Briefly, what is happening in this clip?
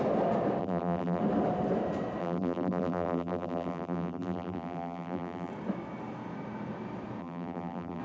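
Cabin noise inside a moving Shinkansen Hikari train: a steady rumble of the running train.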